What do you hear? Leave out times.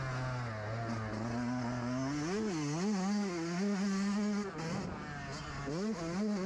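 Yamaha YZ125's 125 cc single-cylinder two-stroke engine under a rider on a motocross track, its pitch climbing and dropping again and again as the throttle opens and closes.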